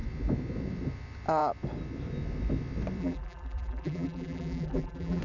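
Low steady rumble inside a car, with faint ticks of a pen writing on a paper napkin.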